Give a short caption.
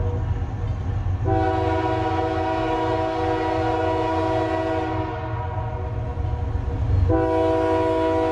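A Canadian Pacific AC4400CW locomotive's air horn sounds a chord in repeated long blasts.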